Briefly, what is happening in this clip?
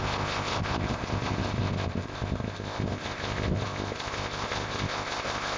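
Ford 7.3 Power Stroke V8 turbo-diesel idling with a steady diesel clatter. Its injectors are being switched off one at a time with push-button switches in a cylinder cut-out test for a weak cylinder.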